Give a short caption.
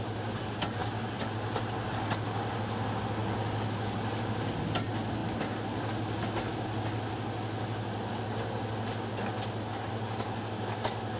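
Diesel-electric locomotive engine running with a steady deep drone, heard through the open window of the carriage right behind it as the train rolls along. Scattered clicks of the wheels over rail joints sound through it.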